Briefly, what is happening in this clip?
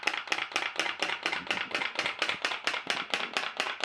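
Homemade pop-pop boat's aluminium-tube boiler popping in rapid, even pulses as the water in it boils, heated by a small cube of firelighter.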